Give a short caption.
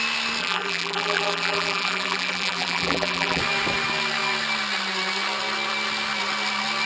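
Corded random orbital sander running steadily on a redgum and epoxy resin table top, doing the final sand with 180-grit paper. Its hum shifts in pitch briefly a few times as the load changes.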